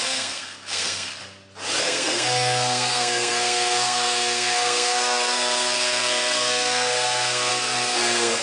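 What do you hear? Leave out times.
Handheld electric drill boring a hole into the wall.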